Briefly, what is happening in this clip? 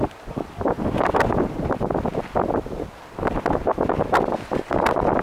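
Wind buffeting the camera microphone in uneven gusts, with crackling bursts.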